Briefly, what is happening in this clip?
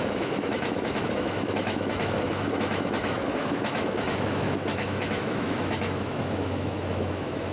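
EF81 electric locomotive hauling a rake of E26 series sleeper coaches past.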